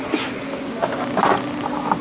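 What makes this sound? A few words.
clicks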